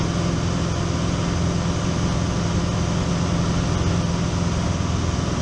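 Single-engine light aircraft's piston engine and propeller droning steadily inside the cabin, heard on final approach to a runway.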